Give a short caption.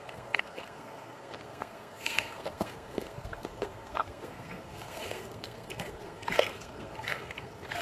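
A bull terrier biting and chewing apple, with irregular wet crunches throughout.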